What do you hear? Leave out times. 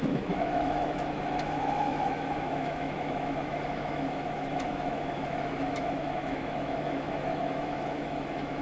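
JR East E231-1000 series commuter train running, heard at the steel gangway plates between cars: steady electric tones from its updated later-type Hitachi IGBT-VVVF inverter and traction motors over rail rumble.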